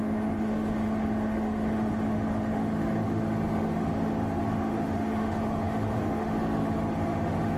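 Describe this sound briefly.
Airbus A330 cabin noise in the climb: the steady hum of the jet engines and the rush of air past the fuselage, heard from a window seat, with several steady droning tones.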